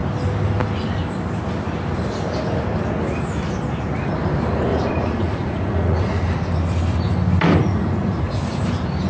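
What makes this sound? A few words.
ambient noise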